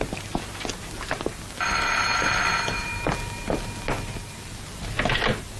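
An electric bell rings for about a second, starting a little under two seconds in, with a faint ringing tail. Scattered light knocks and steps sound around it.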